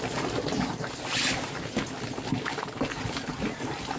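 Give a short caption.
A big pot of bran pig feed at the boil, stirred with a wooden paddle: bubbling and sloshing.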